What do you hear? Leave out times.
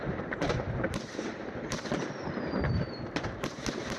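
Many fireworks going off across a neighbourhood at once: a continuous rumble of bangs and crackling.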